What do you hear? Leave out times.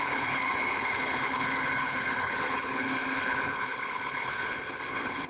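Benchtop bandsaw running steadily, its blade cutting through a block of balsa wood.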